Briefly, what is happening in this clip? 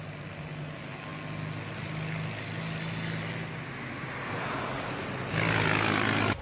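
Road traffic: a motor vehicle engine running steadily with road noise.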